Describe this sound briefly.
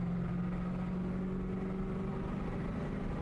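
Turbo-diesel V8 of a Ford F-550 pulling hard under acceleration, with a thin high whistle from its stage-two KC turbo climbing as boost builds.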